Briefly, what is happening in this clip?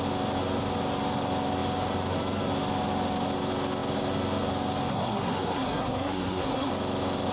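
Light single-engine airplane's piston engine and propeller running at takeoff power, heard from inside the cockpit through the takeoff roll and climb-out.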